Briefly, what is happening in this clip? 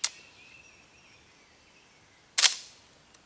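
Sharp metallic clicks and clacks of a shotgun's action being worked by hand to clear its shells.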